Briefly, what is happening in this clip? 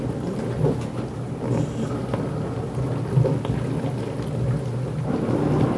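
A potato knocking and rolling on a tiled floor as a cat bats it with its paws: a few scattered thuds over a steady rumbling noise.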